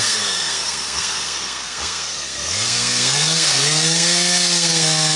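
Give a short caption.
Two-stroke Stihl chainsaw cutting into a wood log during carving, its engine revving up and down with the throttle.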